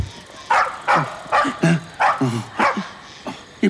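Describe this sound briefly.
Men's voices mixed with a dog barking.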